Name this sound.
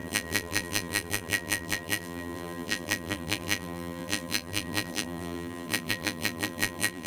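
hammer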